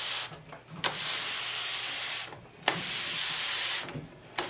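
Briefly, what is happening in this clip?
A countertop microwave oven being turned around by hand in short pushes.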